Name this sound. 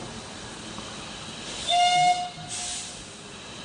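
steam whistle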